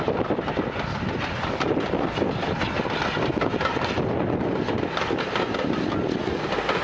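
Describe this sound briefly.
Steam-hauled passenger trains passing on a heritage railway. First a rake of coaches runs by with its wheels clattering over the rail joints.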